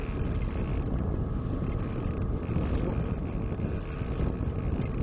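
Small outboard motor on an inflatable boat running steadily at trolling speed, with a dense, even rush of wind and water.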